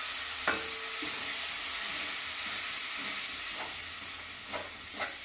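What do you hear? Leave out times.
Food frying in hot oil in a pan, sizzling in two louder surges, with a spatula repeatedly knocking and scraping against the pan as it is stirred.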